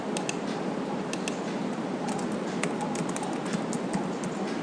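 Typing on a computer keyboard: a few scattered key clicks in the first couple of seconds, then a quick run of keystrokes in the middle, over a steady background hiss.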